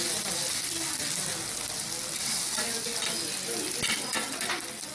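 Fried rice sizzling on a large round pan as a flat spatula stirs and scrapes it, with scattered scraping clicks. About four seconds in, the spatula knocks sharply on the pan, followed by a few lighter taps.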